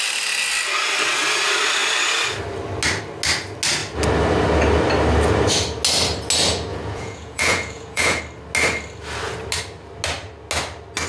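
A steady hiss, then a blacksmith's hammer striking hot steel on an anvil in about a dozen uneven blows, some with a short metallic ring.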